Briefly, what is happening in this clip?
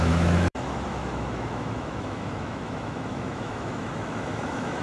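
Busy road traffic, with buses, a lorry and cars running past.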